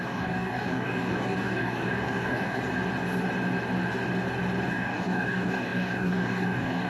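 Steady droning hum made of several held tones, with no speech over it.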